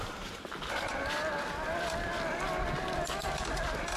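Electric mountain bike's motor whining steadily under pedal assist, starting about a second in. Sharp clicks from the tyres on the gravel track and the drivetrain come near the end.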